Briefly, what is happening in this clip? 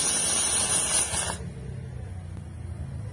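Pressure cooker's weighted whistle valve venting steam on a wood fire.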